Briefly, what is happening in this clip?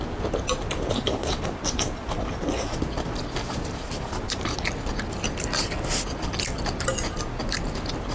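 Close-miked chewing of a mouthful of laksa-flavoured instant noodles with bean sprouts and pak choy: wet, irregular mouth clicks and soft crunches, with a few louder sharp ones.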